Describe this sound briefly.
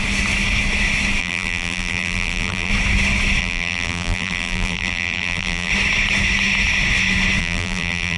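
Small motor craft running steadily at speed over open water, its engine a constant drone under rushing spray and wind on the microphone.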